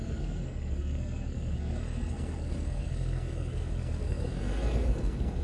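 Land Rover Discovery Td5's five-cylinder turbodiesel engine running under load off-road, with a faint high whine slowly rising in pitch and the sound growing slightly louder toward the end.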